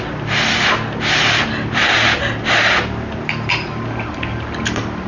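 A person slurping spicy noodles from chopsticks: about five hissing slurps in quick succession, then a few small faint clicks.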